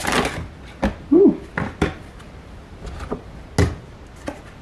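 Tarot cards being handled: a short papery rustle of shuffling, then a few separate light clicks and taps as cards are drawn and set down, with a brief low hum of voice about a second in.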